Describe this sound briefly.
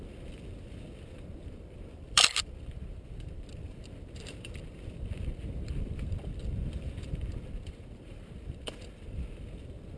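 Mountain bike riding down a dirt single-track trail.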